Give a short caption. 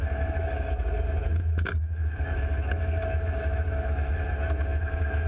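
Twin diesel engines of a Mersey-class lifeboat running steadily under way.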